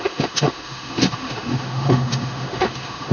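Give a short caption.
Clothes and hangers being handled on a laundry drying rack: irregular clicks and knocks with fabric rustling.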